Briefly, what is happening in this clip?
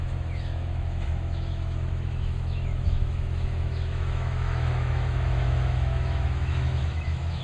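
Steady low drone of heavy diesel machinery running a short way off, with birds chirping over it.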